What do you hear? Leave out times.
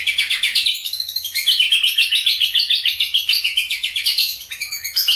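White-rumped shama singing.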